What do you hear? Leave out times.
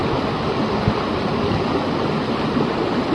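Steady rush of water from a rock waterfall cascading into a pond, with a few faint low thumps.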